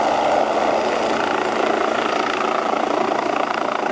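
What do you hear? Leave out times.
MBB Bo 105 air-ambulance helicopter taking off and climbing away overhead: its twin turboshaft engines and rotor run at full power, with a steady whine of several held tones over the rotor noise.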